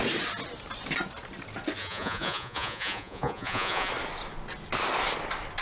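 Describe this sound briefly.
Gunfire in a staged gunfight.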